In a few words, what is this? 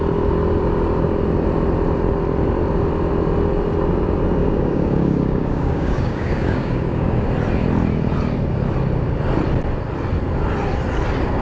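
motorcycle engine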